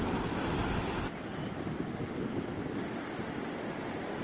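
Ocean surf washing on a sandy beach, mixed with wind buffeting the microphone. About a second in, the sound cuts to a quieter wash of surf and wind.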